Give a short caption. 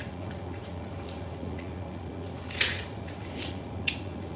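Brown pattern paper being folded and creased by hand: faint rustling.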